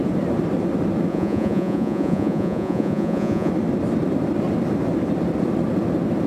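Steady cabin noise inside a Boeing 767-300ER airliner in flight: an even, low roar of the engines and airflow.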